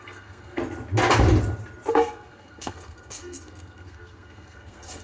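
Handling noise from someone working at the sink cabinet: a short scraping rustle about half a second in, then a sharp knock, followed by a few faint clicks.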